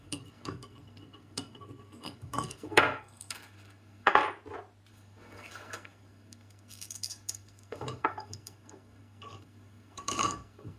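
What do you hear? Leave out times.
Metal clamp parts and clamping-lever hardware clicking, clinking and scraping as they are handled and fitted together, in scattered knocks.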